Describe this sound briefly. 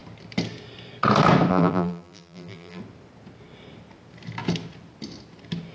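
Scattered clicks, taps and knocks of a metal-strapped wall switch and a screwdriver being handled while wires are fastened under the switch's terminal screws.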